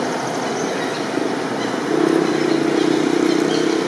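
A low, steady motor drone, like an engine running, growing louder about two seconds in.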